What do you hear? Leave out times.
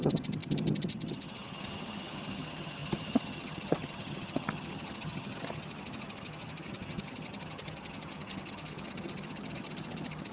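Loud insect chorus: a steady, high-pitched buzz that pulses very rapidly, running without a break.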